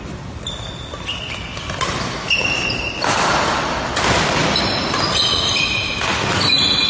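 Badminton rally: rackets striking the shuttlecock with sharp cracks about once a second, while players' shoes squeak briefly on the wooden court floor.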